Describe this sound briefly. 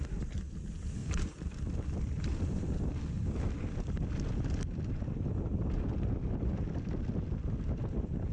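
Wind blasting the microphone of a camera on a mountain bike riding fast down a gravel trail, with steady tyre rumble on the dirt. There are a few sharp knocks from the bike rattling over bumps.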